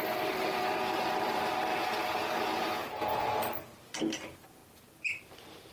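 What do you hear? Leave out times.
Mini lathe running, its spindle turning while a boring bar bores out the centre hole of an aluminium pulley blank: a steady machine whine made of many tones.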